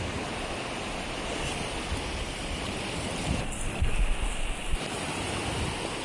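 Surf breaking and washing up a sandy beach, a steady rush of waves. About three and a half seconds in, a low rumble on the microphone lasts about a second and is the loudest part.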